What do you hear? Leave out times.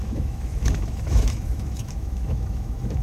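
Steady low road and engine rumble inside a moving vehicle's cabin, with a few short clicks or taps over it.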